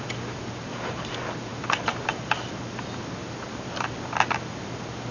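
Light plastic clicks and taps from fingers handling a plastic toy train locomotive: a quick run of clicks about one and a half seconds in and a few more a couple of seconds later, over a steady low hum and hiss.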